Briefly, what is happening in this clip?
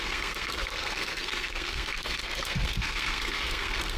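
Mountain bike tyres rolling and crackling over a dirt trail, with many small clicks and rattles from the bike.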